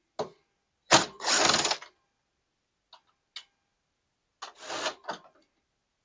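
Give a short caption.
Cordless driver running in two short bursts as it backs out the bolts on a generator's back cover.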